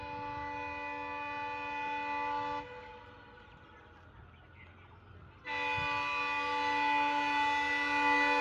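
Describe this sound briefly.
WDM3A diesel locomotive sounding its air horn in three long blasts as it approaches, each louder than the last.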